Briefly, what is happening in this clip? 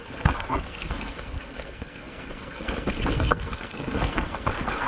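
Specialized Turbo Levo e-mountain bike riding over rough, rocky trail: tyres rolling on dirt and rock with irregular knocks and rattles from the bike.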